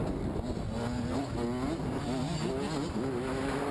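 Dirt bike engine revving hard under the rider, its pitch climbing and dropping repeatedly with throttle and gear changes while riding a motocross track.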